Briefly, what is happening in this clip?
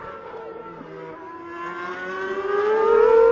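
Formula 1 cars' 2.4-litre V8 engines at racing revs, several notes at once. One car accelerates.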